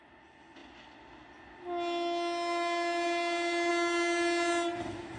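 A locomotive horn sounds one long steady blast of about three seconds from an approaching express train. As the horn stops, the loud rush of the train passing at speed takes over.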